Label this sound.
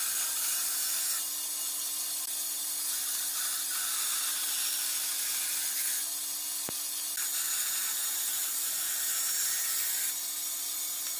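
bandsaw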